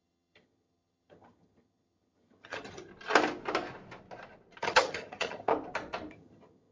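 Power cables and connectors being handled inside a workstation's metal case: two spells of quick clicks, rattles and rustling, starting a few seconds in and again about five seconds in, with one more click near the end.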